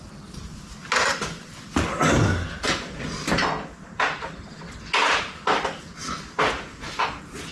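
Metal tool chest drawers sliding open and shut, with tools clattering inside, in a series of sharp clacks; the loudest comes about four and a half seconds in.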